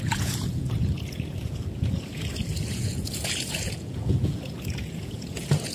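Wind rumbling on the microphone over water lapping against the hull of a wooden canoe, with a single sharp knock about five and a half seconds in.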